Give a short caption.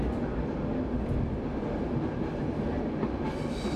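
Stockholm Metro train running, heard from inside the car: a steady low rumble of wheels on track.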